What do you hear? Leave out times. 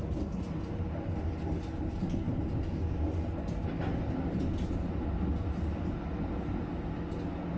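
A 1977 Stadtbahnwagen B light-rail car running on street track, heard from inside at the front.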